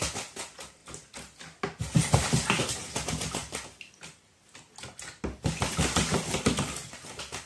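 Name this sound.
bird bathing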